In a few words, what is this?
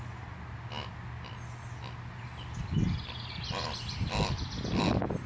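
puppy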